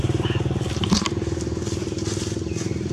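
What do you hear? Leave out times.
A small engine idling steadily.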